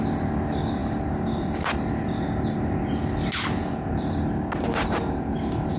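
High-pitched bird chirps, one short note repeated about every half second, over steady background noise, with several sharp clicks, the loudest about two seconds in and three and a half seconds in.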